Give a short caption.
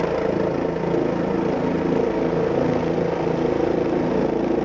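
Helicopter in flight.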